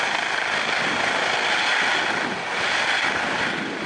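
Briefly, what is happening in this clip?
Eurocopter EC135 rescue helicopter's turbines and rotor running on the ground and spooling up for take-off, a steady high whine over the rotor noise.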